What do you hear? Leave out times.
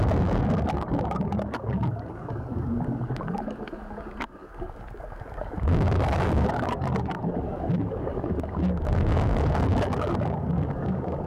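Scuba regulator breathing heard underwater.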